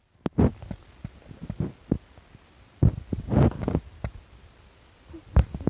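Irregular soft thumps and clicks, about a dozen spread unevenly, with a faint low rumble between them.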